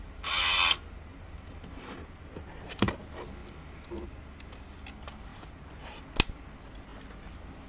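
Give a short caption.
Plastic clicks and handling of a Wizen DX AFJ-70 35 mm point-and-shoot film camera as a film cartridge is loaded and the back cover is snapped shut.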